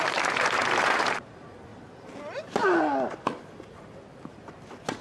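Crowd applause with many clapping hands, cut off suddenly about a second in. Then a tennis rally: a racket strikes the ball with a short falling grunt from the player, and single sharp ball strikes follow about a second and about two and a half seconds later.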